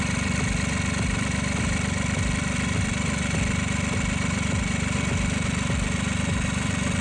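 An engine running steadily at idle, with a fast, even low pulse under a dense mechanical noise.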